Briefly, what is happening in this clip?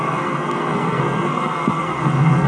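Boat engine running overhead, heard underwater through a camera's waterproof housing.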